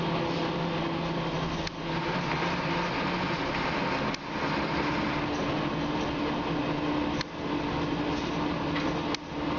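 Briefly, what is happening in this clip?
Scania K93CRB bus's 9-litre six-cylinder diesel engine and drivetrain heard from inside the passenger saloon while the bus is under way.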